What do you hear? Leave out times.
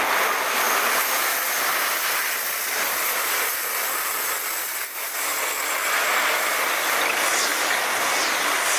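Freight train cars rolling past on the rails, a steady wheel-on-rail noise with some wheel squeal.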